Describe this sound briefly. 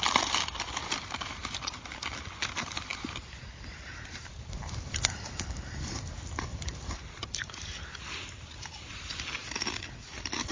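Someone chewing Doritos tortilla chips close to the microphone: irregular crunches over a low rumble.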